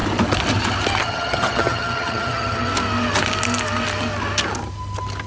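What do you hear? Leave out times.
Indistinct voices talking in the background, over the whir of the small electric motors and gearboxes of radio-controlled scale semi trucks pulling heavy trailers.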